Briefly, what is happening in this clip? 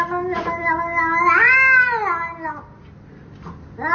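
Domestic cats meowing in long, drawn-out yowls, about three calls in all, each one rising and falling in pitch with short pauses between.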